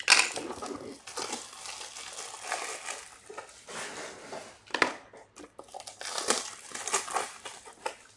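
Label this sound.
plastic packaging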